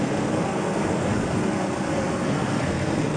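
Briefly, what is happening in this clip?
Semi-truck's diesel engine and road noise: a steady, loud drone while driving.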